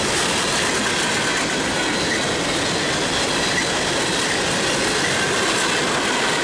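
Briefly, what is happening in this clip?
Empty coal gondolas of a freight train rolling past: a steady rumble of steel wheels on rail with a rhythmic clickety-clack and a faint, steady, high wheel squeal.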